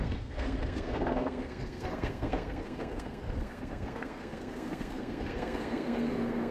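Mountain bike riding over rough trail: a heavy rumble of wind on the microphone and tyres on rough ground, with the bike rattling. The rumble eases in the second half, and a steady low hum comes in near the end.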